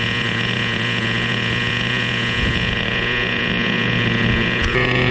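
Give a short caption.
Hirobo Shuttle RC helicopter's small two-stroke glow engine running steadily on the ground with the main rotor turning.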